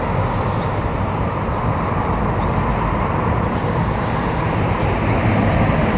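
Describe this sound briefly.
Road traffic on a multi-lane city street: a steady wash of tyre and engine noise as cars pass one after another, swelling and easing as each goes by.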